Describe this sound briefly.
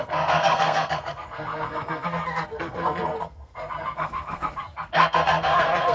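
A flock of domestic geese honking, many calls overlapping.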